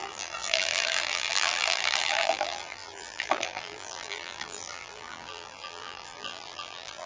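Water poured from a plastic scoop into a stainless steel bowl of greens, a steady splashing pour for about two seconds starting just under a second in, followed by lighter splashes as the greens are swished in the water.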